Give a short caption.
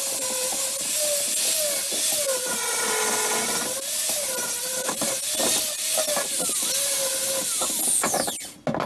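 Angle grinder running with a wavering whine.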